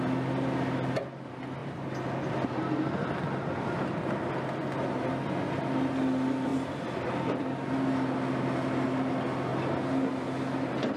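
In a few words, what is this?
excavator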